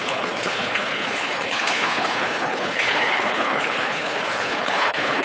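Ice hockey rink ambience: a steady wash of rink and crowd noise with scattered sharp taps and clacks, typical of sticks, puck and skates on the ice.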